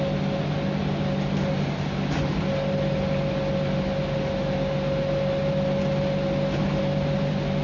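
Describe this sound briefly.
Alexander Dennis Enviro 400 double-decker bus running, heard from inside the upper deck.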